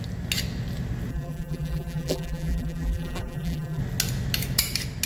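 Spoon and fork stirring and folding mayonnaise-dressed macaroni salad in a stainless steel bowl: soft wet squishing with scattered clinks of the utensils against the bowl, several in quick succession near the end.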